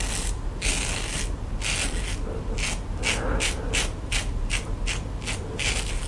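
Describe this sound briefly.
A 1940s GEM Flip Top G-Bar single-edge safety razor with a new GEM blade cutting through lathered stubble on the neck.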